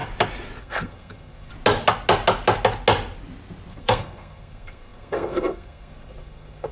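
Hard-boiled eggs being tapped against a hard surface to crack their shells for peeling: a quick run of sharp knocks about one and a half seconds in, then a single knock a second later.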